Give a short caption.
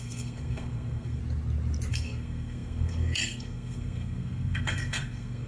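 A metal fork and knife clinking and scraping on a ceramic plate while a portion of caramel pudding is cut: a handful of separate short clinks.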